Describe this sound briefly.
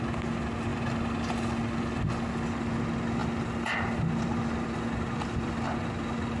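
A vehicle engine idling with a steady low hum, joined now and then by single sharp knocks, a few louder than the rest.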